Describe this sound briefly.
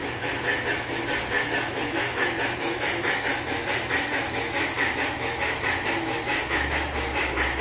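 Model Nickel Plate Road 765 Berkshire steam locomotive's sound system chuffing steadily with a hissing exhaust beat, over a low rumble of the model train running on the track.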